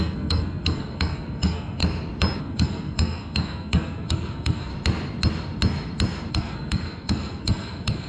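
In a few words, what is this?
hammer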